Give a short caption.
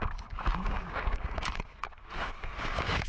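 A person jumping into a deep creek pool.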